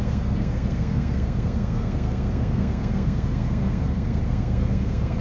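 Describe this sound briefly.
Steady low hum of a 2009 NABI 40-LFW hybrid bus's Cummins ISB 6.7L diesel engine, heard from inside the passenger cabin, with road and cabin noise over it.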